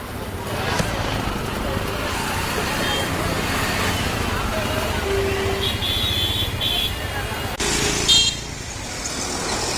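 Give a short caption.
Busy street market noise: a steady mix of many people's voices and passing vehicle engines.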